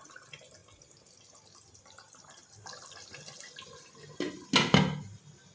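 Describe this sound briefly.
Curry gravy simmering in a pan, a faint steady bubbling and crackle.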